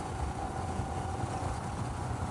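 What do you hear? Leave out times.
Royal Enfield Himalayan's single-cylinder engine running steadily at cruising speed of about 80 km/h, under a continuous rush of wind and road noise on the riding microphone.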